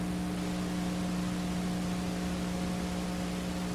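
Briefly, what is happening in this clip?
A steady low electrical hum with an even hiss over it, unchanging, with no other sound: the background noise of a silent film transfer.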